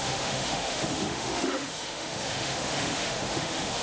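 High-flame gas wok burner running with a steady rushing roar while fish and vegetables sizzle in the wok as they are stir-fried.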